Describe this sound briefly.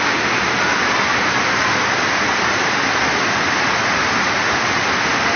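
Multi-tiered waterfall pouring steadily into a pool: a constant, even rush of water with no breaks.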